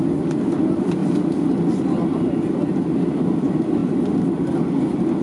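Cabin noise of a Boeing 737-800 rolling on the ground, its CFM56-7B engines running: a steady low noise with a few faint clicks and rattles.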